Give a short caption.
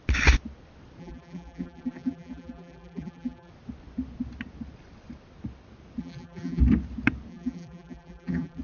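Handling noise in a fishing kayak: irregular low knocks and thumps as a rod and gear are worked against the plastic hull.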